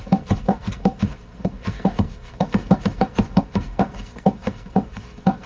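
Chef's knife chopping roasted red peppers on a cutting board: a steady run of knocks of the blade on the board, about three a second, each ringing briefly.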